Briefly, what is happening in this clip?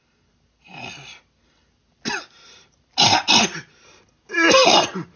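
A person coughing and clearing their throat in a string of short outbursts.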